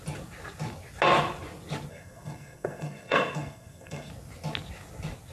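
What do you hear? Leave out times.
Hands rolling soft dough into thin ropes on a wooden board.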